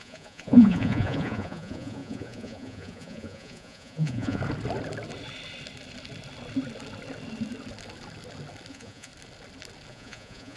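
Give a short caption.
Underwater scuba breathing.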